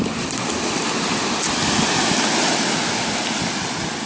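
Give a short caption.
Wind buffeting the microphone over the steady wash of surf.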